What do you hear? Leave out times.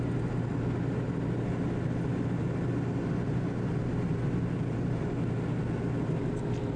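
Farm tractor engine running steadily, heard from inside the cab.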